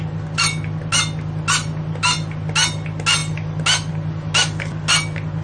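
Pump-action Frylight 1-cal cooking oil spray bottle being pumped into a muffin tray: a rapid run of short spritzes, about two a second, each with a faint squeak from the pump.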